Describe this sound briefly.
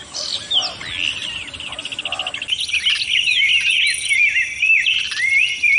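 Many songbirds chirping and trilling, with quick rising and falling calls and one rapid trill.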